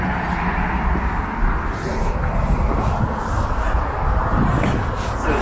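Steady outdoor background noise with a heavy low rumble throughout, and faint indistinct voices in it.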